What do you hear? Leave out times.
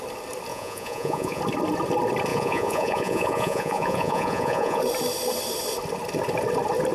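Scuba diver's regulator breathing underwater.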